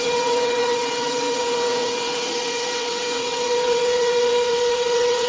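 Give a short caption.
Small petrol engine of a grass-clearing brush cutter running at a steady high pitch.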